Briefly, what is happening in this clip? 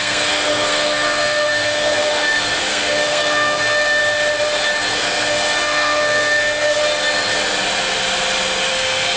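CNC router spindle running steadily, its bit carving relief into a wooden panel: a constant hiss and cutting noise with a steady whine whose tones drop in and out as the cutter moves.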